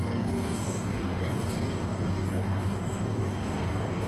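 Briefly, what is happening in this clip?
GO Transit passenger train moving through the station.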